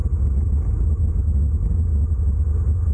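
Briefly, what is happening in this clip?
Loud, steady wind rumble buffeting the microphone of a handlebar-mounted camera on a road bike descending at speed, with tyre and road noise underneath.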